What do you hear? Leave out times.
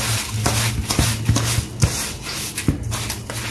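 Spatula scraping and pressing butter and brown sugar against a stainless steel mixing bowl, creaming them by hand: a run of irregular rubbing scrapes and soft knocks.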